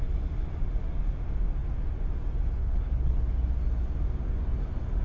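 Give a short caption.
Harbor ambience: a steady low rumble with no distinct events.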